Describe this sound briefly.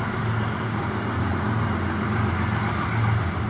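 CSX diesel freight locomotive approaching, its low engine rumble growing steadily louder.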